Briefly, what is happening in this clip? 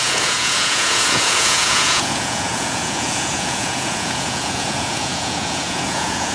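Burger frying in a cast-iron skillet over a wood campfire.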